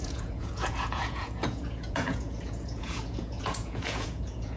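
A sharp boning knife cutting fat off a roast pork joint on a plastic cutting board: quiet, with a few scattered soft squishy cuts and sharp clicks of the blade.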